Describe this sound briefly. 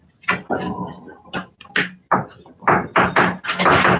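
Chalk tapping and scraping on a blackboard as a chemical structure is drawn.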